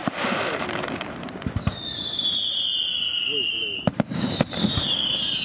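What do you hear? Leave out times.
Aerial fireworks display.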